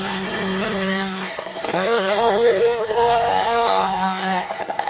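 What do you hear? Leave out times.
Mini motocross bike engine revving under way.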